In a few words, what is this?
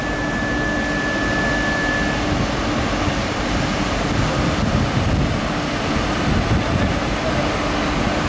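freight train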